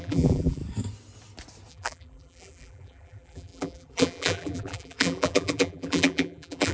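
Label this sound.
thermostat dial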